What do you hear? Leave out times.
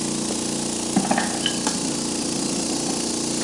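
Small electric vacuum pump running steadily with an even rhythmic chug, drawing on the fuel filter bleeder hose to prime the filter of a diesel truck.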